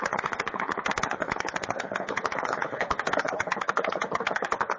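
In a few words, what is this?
gunfire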